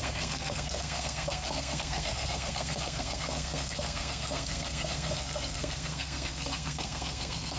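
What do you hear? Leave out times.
Pottukadalai (roasted split chickpeas) deep-frying in hot oil in a wire spider strainer: a steady sizzle of fine crackles.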